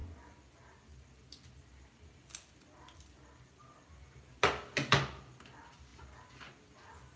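Three quick, sharp knocks or thuds about four and a half seconds in, over a faint low hum, with a softer thump just after the start.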